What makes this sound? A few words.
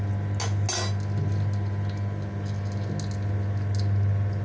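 tongs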